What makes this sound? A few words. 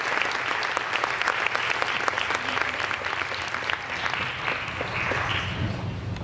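applause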